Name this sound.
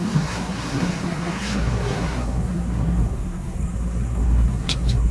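cable car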